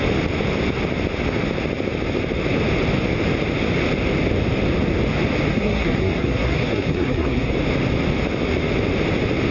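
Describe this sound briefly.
Light helicopter in flight: a steady, dense mix of engine and rotor noise with wind rushing over the microphone.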